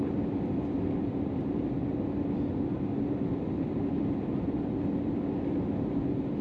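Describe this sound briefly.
Steady cabin noise inside an Airbus A320neo during descent, heard from a window seat over the wing: rushing airflow and the drone of its Pratt & Whitney PW1100G geared-turbofan engines, with a steady low hum.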